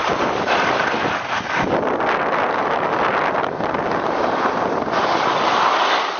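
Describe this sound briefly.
Wind rushing across the microphone.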